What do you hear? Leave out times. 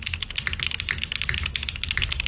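Rapid, continuous typing on a Kage top-mount mechanical keyboard with a polycarbonate plate, Krytox-lubed linear BCP switches (Cherry top housing, cream stem, Gateron X bottom housing) and GMK keycaps. Dense keystrokes throughout.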